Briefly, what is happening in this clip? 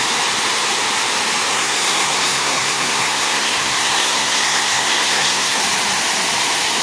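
Small waterfall cascading over rocks: a steady rush of falling water whose tone wavers slowly.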